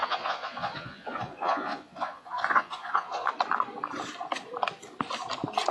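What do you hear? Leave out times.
Dogs crunching dry kibble from a plastic bowl: a dense, irregular run of crunches and sharp clicks.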